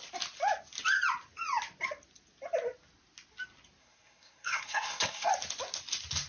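Cavapoo puppy whimpering: short, high, rising-and-falling whines in two bursts separated by a pause of about a second and a half. Soft scuffling follows near the end.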